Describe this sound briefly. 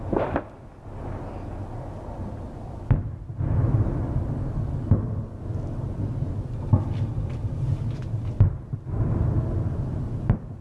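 Aerial firework shells bursting at a distance.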